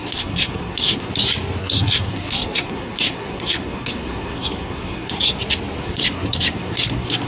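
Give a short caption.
Knife peeling the hard rind off a wedge of kalabasa squash.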